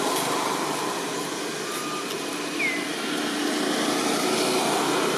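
Steady background hum of distant engine traffic, with two brief high falling squeaks about three seconds apart.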